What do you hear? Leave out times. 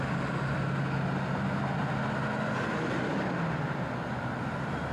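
Street traffic noise: a steady rush of passing vehicles.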